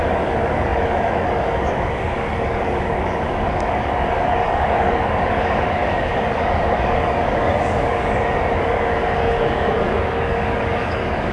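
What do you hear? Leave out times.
Ilyushin Il-76TD-90 freighter's four PS-90A turbofans running at taxi power as the jet turns and rolls slowly.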